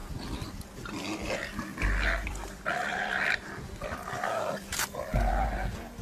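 Leopard and warthog sow fighting: a series of harsh animal calls and growls, each about half a second long, repeated several times.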